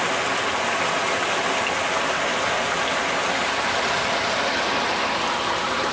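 Small mountain creek running over boulders and stones, a steady rushing of water.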